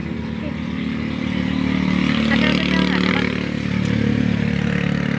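Road traffic: a motor vehicle's engine running steadily, with a passing vehicle swelling loudest about halfway through and then fading.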